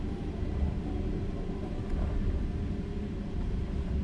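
Indian Pacific passenger train running along the track, heard from inside the carriage: a steady low rumble.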